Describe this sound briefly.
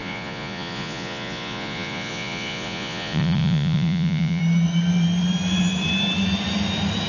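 Boeing Loyal Wingman's small commercial turbofan engine spooling up on a ground run.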